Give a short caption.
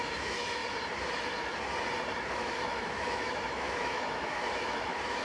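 Class 390 Pendolino electric train passing.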